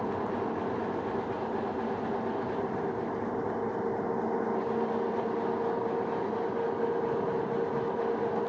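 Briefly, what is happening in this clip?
Railway turntable turning under load, giving a steady mechanical drone with a low hum.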